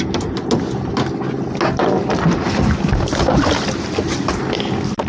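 Seawater splashing and dripping as a pot buoy and its rope are grabbed and hauled up over the side of a small boat, with scattered sharp knocks and clicks.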